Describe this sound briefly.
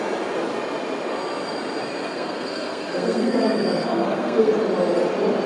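Steady electric whine of RC model hydraulic excavators working, thin high tones over a dense murmur, with crowd chatter beneath.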